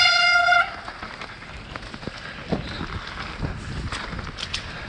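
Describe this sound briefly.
Mountain bike riding down dirt singletrack, recorded on a camera mounted on the bike or rider: wind buffeting the microphone over a steady rumble of tyres on dirt, with frequent knocks and rattles from bumps.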